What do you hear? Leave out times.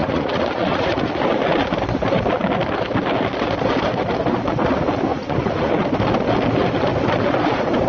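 Wind buffeting the microphone of a camera on a road bike moving at about 20 mph in strong wind: a steady, rough rushing noise.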